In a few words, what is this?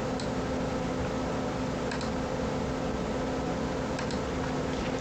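computer mouse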